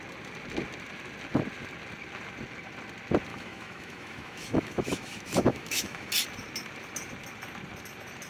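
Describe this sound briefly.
A car's engine runs steadily while the car rolls slowly over a rough dirt lot, heard from inside the car. Scattered knocks and rattles come through.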